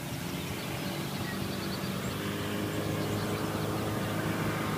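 Distant engine and propeller of a Cygnet SF-2A homebuilt light aircraft at takeoff power on its takeoff roll: a faint steady hum that slowly grows louder as the plane approaches.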